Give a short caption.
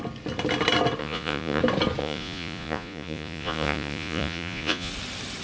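Chopped onion tipped into hot oil in a stainless steel pot and stirred with a wooden spoon, sizzling as it begins to fry.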